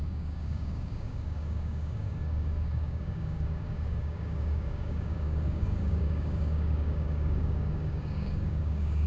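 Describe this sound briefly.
Express passenger train in motion, heard from inside a coach at the window.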